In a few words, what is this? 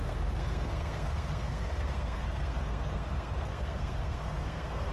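engine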